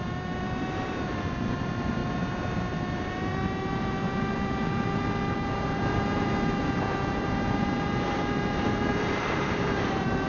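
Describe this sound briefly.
Parkzone Icon A5 foam RC plane's electric motor and pusher propeller whining steadily, heard close up from the camera on its cockpit, with air rushing over the microphone. The pitch dips briefly a few times.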